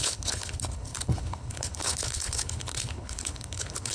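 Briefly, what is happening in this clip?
A 2023 Panini Prizm football card pack's foil wrapper being torn open and crinkled by hand.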